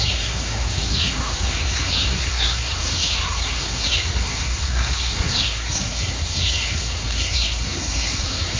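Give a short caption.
Outdoor ambience.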